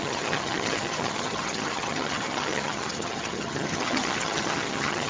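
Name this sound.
moving boat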